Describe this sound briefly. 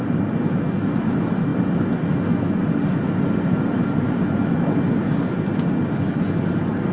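200 series Shinkansen train running steadily, heard inside the passenger cabin: an even low rumble with a faint steady high whine.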